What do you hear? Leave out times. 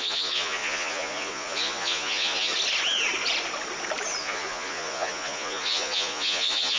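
A racket of many birds calling at once, an intense cacophony of chirps, rapid trills and short whistles, over the soft steady rush of a river running over stones.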